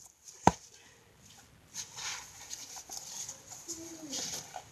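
Handling noise: a single sharp tap about a second in, then faint rustling as hands and costume fabric brush against the camera.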